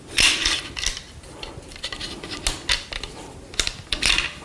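Rifle bolt being slid into a bolt-action rifle's action and worked, metal clicking and sliding as it carries freshly applied oil along the bolt raceway. There is a sharp click about half a second in, then lighter clicks and scrapes.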